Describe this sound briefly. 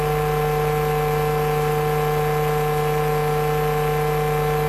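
Steady electrical hum made of several fixed tones, a low one strongest, holding unchanged at an even level with no breaks.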